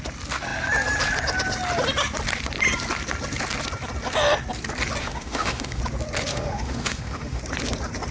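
A flock of native country chickens clucking and calling while foraging, with short calls scattered through and one longer held call about half a second in, and a rooster crowing. Scattered short clicks run over a steady low background rumble.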